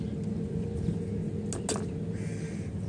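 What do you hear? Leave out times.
Metal lid of a paint tin clinking as it is lifted off and handled.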